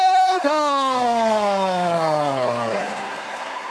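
Ring announcer's voice drawing out the winner's name: a held note, then from about half a second in one long call that slides steadily down in pitch for about two and a half seconds, with crowd noise underneath.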